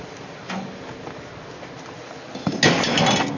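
Steel lid of a charcoal grill-smoker being shut: one loud clank about three seconds in with a short metallic ring after it, then a sharp click near the end.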